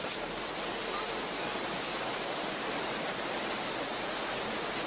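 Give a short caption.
Floodwater rushing down a street: a steady, even rush of water.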